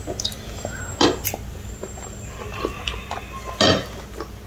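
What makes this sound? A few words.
cutlery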